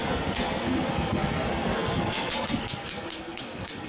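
Spark plugs in a water spark plug test circuit snapping as sparks jump their gaps. There are two sharp snaps in the first second, then a quick run of about six a second in the second half, over a steady background hiss.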